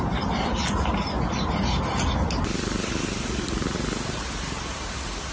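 Domestic cat purring, a low steady rumble.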